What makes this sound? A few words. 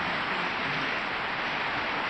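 applause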